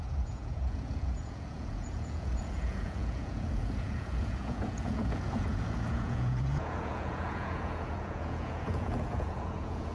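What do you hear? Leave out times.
Engines running.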